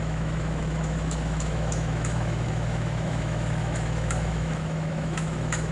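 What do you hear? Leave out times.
Yanmar inline four-stroke diesel engine of a TATSUO JP75-8 mini excavator running steadily while it digs, with a scattering of short sharp clicks and knocks over it.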